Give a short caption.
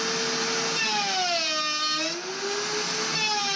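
Router in a router table running steadily.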